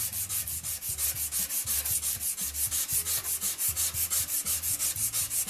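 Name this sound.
sanding block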